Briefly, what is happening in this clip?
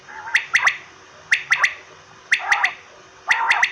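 Quail calling over and over.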